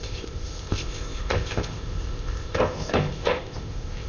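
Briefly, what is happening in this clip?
Washed rice tipped and scraped with a wooden spoon from a bowl into a pot of simmering chicken broth, over a steady bubbling hiss.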